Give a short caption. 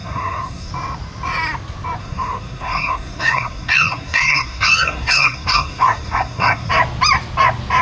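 Newborn puppies crying.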